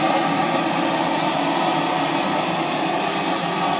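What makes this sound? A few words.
steam engine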